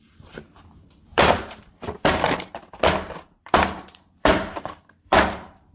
Me trying to make cardboard boxes sound like some one breaking through a door like Jack Nicholson in The Shining.